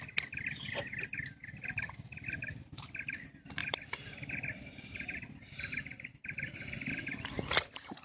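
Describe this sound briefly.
Birds chirping in a steady, fast, continuous chorus over a low rumble.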